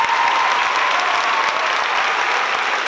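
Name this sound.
applause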